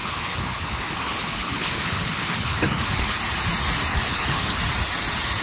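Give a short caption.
Steady hiss of escaping steam from Jeddo Coal Company #85, a 1928 Vulcan 0-4-0 steam locomotive, as it moves slowly.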